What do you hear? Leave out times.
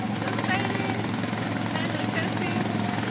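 Engine of a small ride vehicle running steadily as it drives along.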